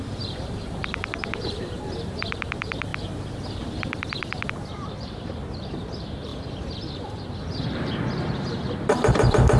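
Collaged soundtrack: four short bursts of rapid clicking about a second and a half apart over faint bird chirping, then a loud rattling clatter near the end.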